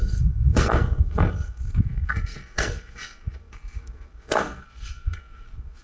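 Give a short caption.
Badminton rackets striking a shuttlecock back and forth in a rally.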